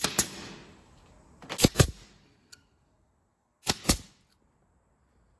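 Pneumatic nailer firing into plywood cabinet panels: three sharp double snaps about a second and a half apart, the middle one loudest.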